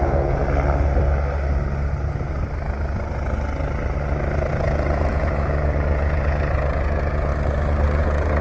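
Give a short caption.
Helicopter coming in to land, its rotor and engine running loud and steady.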